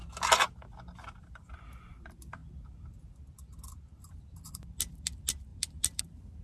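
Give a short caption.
Clicks and light metallic clinking as a small folding camping gas stove burner is taken out of its orange plastic case and handled.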